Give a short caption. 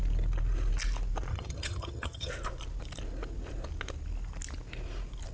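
Close-miked chewing and biting of soft steamed paneer momos.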